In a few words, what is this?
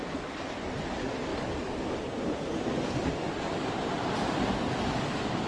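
surf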